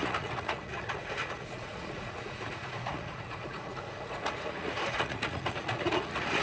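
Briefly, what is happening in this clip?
Running noise of a Thunderbird limited express train heard from inside the carriage, sped up five and a half times.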